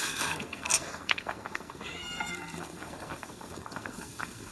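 A cat meows once, a short high call about two seconds in. Before it, a metal spatula scrapes and knocks against the iron wok.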